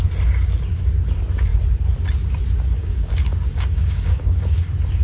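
Someone chewing and biting food, with scattered small clicks over a steady low rumble.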